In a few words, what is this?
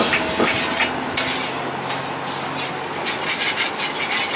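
griddle scraper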